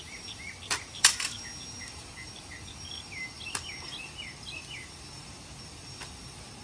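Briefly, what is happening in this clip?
Songbirds chirping in repeated quick trills.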